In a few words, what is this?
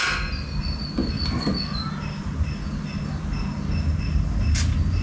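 forceps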